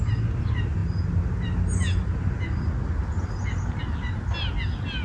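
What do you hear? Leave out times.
Songbirds chirping and singing, many short repeated chirps, over a steady low rumble.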